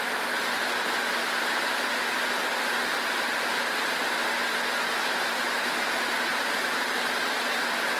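Steady rushing noise of a wall air conditioner running, with a faint even hum.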